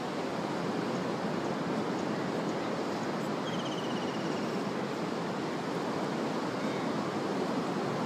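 Steady rush of ocean surf breaking on the beach. About three seconds in, a faint, high, rapid trill of short notes rises above it for about a second.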